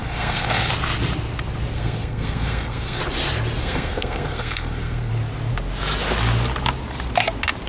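Low steady hum inside a parked van, with soft swells of hiss from traffic on the wet road. Near the end come a few sharp clicks and a knock as the passenger door is unlatched and opened.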